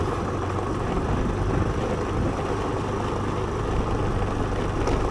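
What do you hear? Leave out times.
Scooter engine running at low road speed, picked up by an action camera's built-in microphone along with wind and road noise. A few short knocks come through along the way.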